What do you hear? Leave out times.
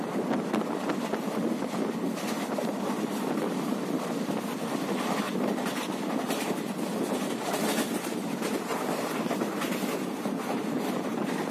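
Passenger train running at speed, heard from an open carriage window: a steady rumble of wheels on the rails with occasional sharp clacks over rail joints.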